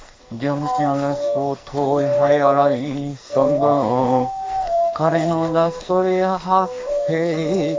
walking session in humid zone - KODAMA session
session while walking in a wet zone of the woods.
Recorded during KODAMA residency september 2009
France, October 2009